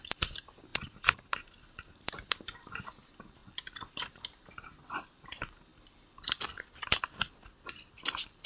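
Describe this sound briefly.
Cheap adhesive tape being handled and pressed into place right at the webcam's microphone: irregular crackling and clicking with many sharp little snaps.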